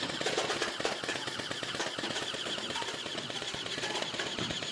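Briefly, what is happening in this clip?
Electric gel blaster, a Magpul PDR fitted with a Gen8-style gearbox and fed from a drum magazine, firing full-auto in one long, rapid burst on a partly flat 7.4 V battery. Gel balls strike and knock over drink cans.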